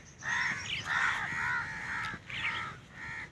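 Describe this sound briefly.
Crows cawing on and off, with smaller birds chirping.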